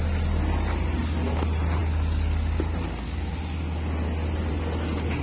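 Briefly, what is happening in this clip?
Heavy diesel construction machinery running steadily with a low, even engine hum. A brief higher-pitched sound.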